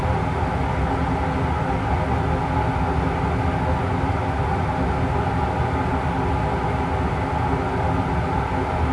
Rue Antoine Deville, Toulouse, France - Drone AIR C
air-conditioning, car, street